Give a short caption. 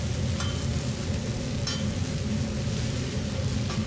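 Slices of onion, eggplant and zucchini sizzling on a hot steel teppanyaki griddle, a steady hiss, with a few sharp clicks and scrapes of metal spatulas on the steel.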